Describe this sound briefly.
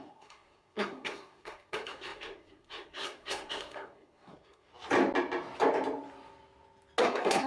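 Handheld power drill run in repeated short bursts.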